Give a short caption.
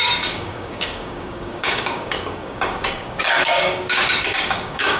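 Metal hand tools clicking and clinking against the 2JZ engine's turbo and exhaust manifold hardware, in irregular clusters of short, sharp ticks.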